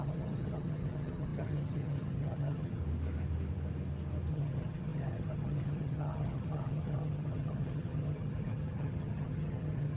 Azambuja, on the train to porto - phone conversation
a man talking on the phone during the journey to porto. the conversation went on for over two hours. in the background hum and rumble of the train.
Portugal, 29 September, 12:06